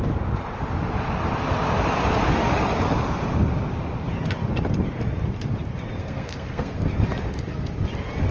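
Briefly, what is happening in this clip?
Wind buffeting the microphone, with the rolling rattle of a battery-powered Power Wheels Lightning McQueen ride-on toy car's plastic wheels on a concrete sidewalk.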